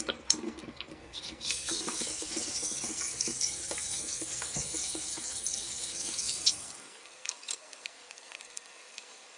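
Blade of a Japanese straight razor scraping across a wet, coarse 220-grit King water stone in honing strokes: a steady, gritty rasp with small clicks. It stops about six and a half seconds in, leaving a fainter hiss and a few clicks.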